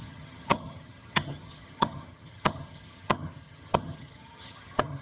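Butcher's cleaver chopping goat meat on a wooden chopping block: a steady series of sharp chops, about eight strokes, one every two-thirds of a second.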